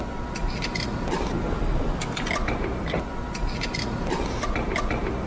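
Light, irregular metallic clicks and ticks, a few per second, as steel nuts and washers are set and threaded by hand onto the stay bolts of a Grundfos CR pump's motor stool.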